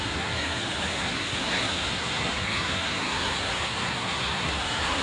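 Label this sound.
traffic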